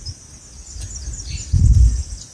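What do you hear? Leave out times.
Small birds chirping faintly over a steady high insect hum.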